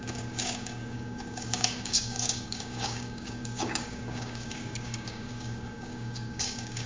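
Kitchen shears cutting along the backbone of a raw whole chicken: a series of irregular, separate snips and clicks of the blades. A low steady hum runs underneath.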